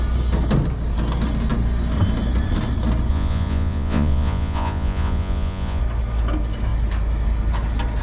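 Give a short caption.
A vehicle's engine running with a steady low rumble, heard from inside the vehicle, with scattered knocks and rattles from the body.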